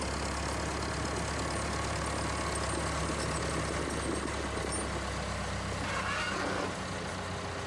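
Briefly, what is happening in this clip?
Diesel engine of an old Volvo wheel loader running as the machine drives and manoeuvres, the engine note shifting up and down several times as it speeds up and slows.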